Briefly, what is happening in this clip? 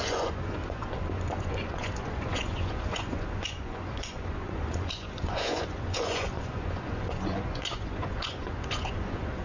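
Close-miked chewing and biting of pork belly: a steady run of wet mouth clicks and smacks.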